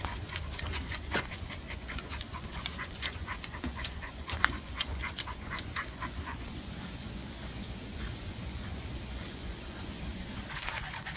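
Footsteps on a wooden boardwalk: scattered light taps over a low rumble of walking and handling noise. A steady high-pitched hiss runs underneath and grows louder about six seconds in.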